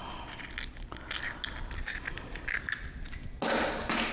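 Eggs being cracked against a mixing bowl: small clicks and crackles of shell, then one sharp crack of an egg struck on the rim about three-quarters of the way through.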